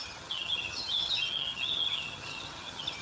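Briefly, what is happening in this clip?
Small songbirds singing and chirping continuously, many quick trills and twitters over a faint background hiss.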